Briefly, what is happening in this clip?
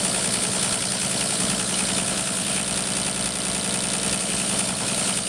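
Diesel injection-pump test bench driving a Stanadyne rotary injection pump during a fuel-delivery calibration run: a steady mechanical hum with a high hiss.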